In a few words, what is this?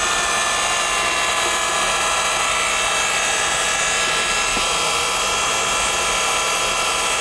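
drill mixer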